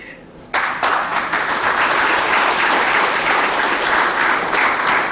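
Audience applauding: after a near-silent pause, many hands start clapping suddenly about half a second in and keep up a steady applause.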